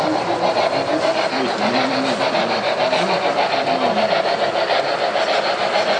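1/43-scale model steam train with passenger coaches running steadily along the track, its wheels and motor making an even mechanical running sound, with people talking in the background.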